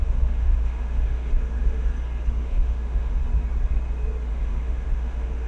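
Steady low hum, with faint scattered noise above it.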